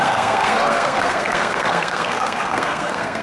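Audience applauding, with scattered voices calling out; the applause dies away toward the end.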